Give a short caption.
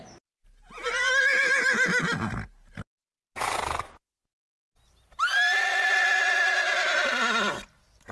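Horses whinnying.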